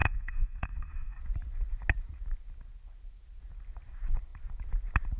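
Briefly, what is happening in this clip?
Handling noise from a GoPro camera mounted on a dog's harness as the dog moves about.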